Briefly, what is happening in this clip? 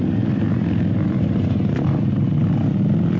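Several single-cylinder trail dirt bike engines running together, loud and steady, with one bike revving up and down as it climbs the slope close by.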